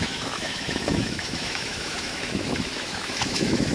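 Wind buffeting the microphone outdoors: a steady low rumble with a few soft gusts.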